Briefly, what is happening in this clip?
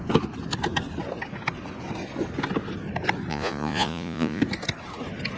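Irregular metallic clicks, clinks and light scrapes of hand tools and parts being handled in a truck's engine bay.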